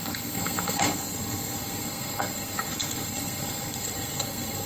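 Multimeter test probe knocking against a circuit board as it is set in place: one sharp click about half a second in, then a few lighter ticks.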